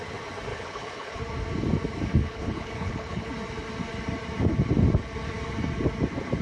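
Class 379 electric multiple unit pulling out and running away along the line, a faint steady electric whine over a low rumble. Gusts of wind buffet the microphone, loudest about five seconds in.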